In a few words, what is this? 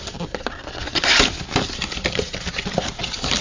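card pack wrapper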